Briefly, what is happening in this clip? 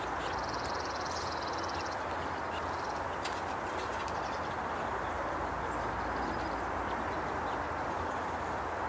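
Steady outdoor background rush with faint, high songbird chirps over it.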